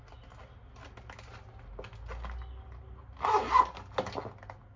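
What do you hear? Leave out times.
A clear plastic zip pouch of lipsticks being handled, giving small clicks and rustles.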